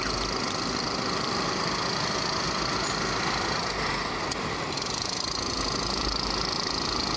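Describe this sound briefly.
Honda 270cc four-stroke rental kart engine running hard through a racing lap, its pitch slowly rising and falling with the throttle through the corners.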